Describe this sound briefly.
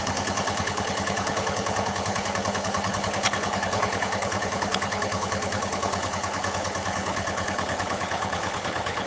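The IHC Farmall DLD2 tractor's two-cylinder diesel engine idling steadily with an even, pulsing beat. A few light metallic clinks come from the tipping cart's tailgate and crank being handled.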